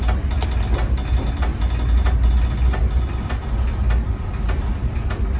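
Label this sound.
shredded cheese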